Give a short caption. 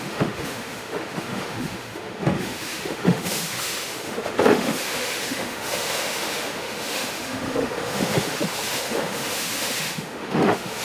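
Wind buffeting the microphone and water rushing past a longtail boat under way on choppy river water, with irregular louder splashes and slaps from the hull on the waves.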